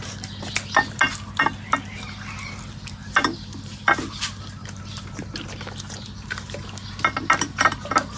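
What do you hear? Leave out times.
A dog eating.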